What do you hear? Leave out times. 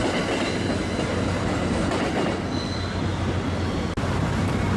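Commuter train coaches rolling past close by in a steady rumble of wheels on rail. After a sudden break, a train of double-deck multilevel coaches goes by, with a run of wheel clicks over rail joints and high steady squealing tones from the wheels.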